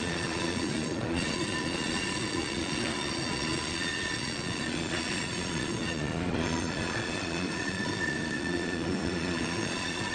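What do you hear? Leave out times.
Train cars rolling past with a steady rumble and high-pitched wheel squeal that comes and goes.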